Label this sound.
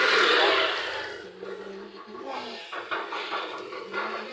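voices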